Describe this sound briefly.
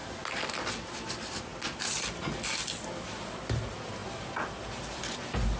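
Spice bottles handled over a skillet: scattered light clicks, small knocks and short rattles as jars are shaken, capped and set down.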